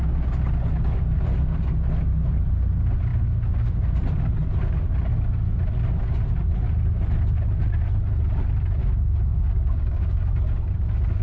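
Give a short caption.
Side-by-side UTV's engine and drivetrain running steadily as it drives over rough field ground, heard from inside the enclosed cab as a loud low rumble.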